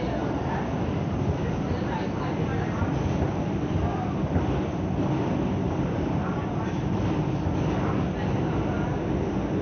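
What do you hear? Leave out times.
Steady running noise of an R142 subway train heard from inside the car between stations: a loud, even rumble of wheels on rail, with a little clickety-clack.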